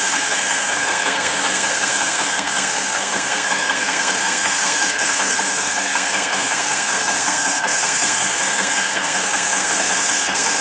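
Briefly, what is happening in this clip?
Airless paint sprayer spraying wall paint.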